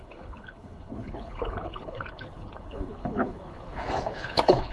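Canoe paddling on a lake: a wooden paddle dipping and pulling through the water, with drips and small splashes, a couple of them sharper near the end.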